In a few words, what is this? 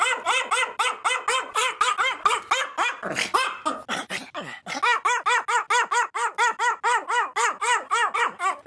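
dog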